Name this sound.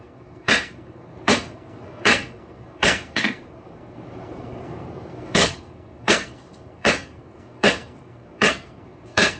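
hammer on anvil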